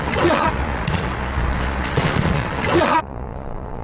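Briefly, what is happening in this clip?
A jokgu ball being kicked and bouncing on the court.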